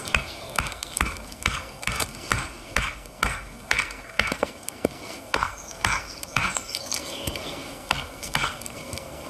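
Batoning: a baton knocking on the spine of a thin, high-carbon steel bushcraft knife, driving it down through a stick of wood. About fifteen sharp knocks, a little over two a second at first, then spaced further apart, with the last two a few seconds later.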